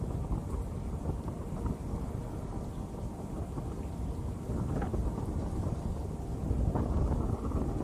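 Steady rain with a continuous deep rumble of rolling thunder, swelling a little near the end.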